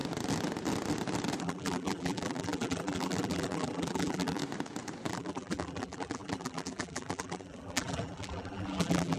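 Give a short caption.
Fireworks display: a continuous rapid barrage of shell bursts and bangs.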